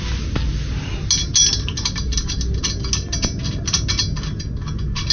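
Light metallic clinking of hand tools and metal parts being handled, in quick irregular clinks several a second starting about a second in, over a steady low rumble.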